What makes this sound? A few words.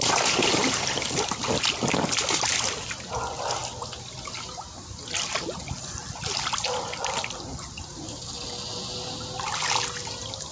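hot tub water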